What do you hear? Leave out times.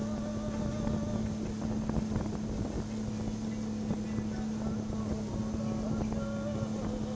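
Speedboat engine running steadily at speed, a constant low drone, with wind rushing past.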